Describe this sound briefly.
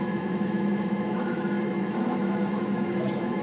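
Small metal lathe running under power: motor and spindle gearing give a steady hum with a whine.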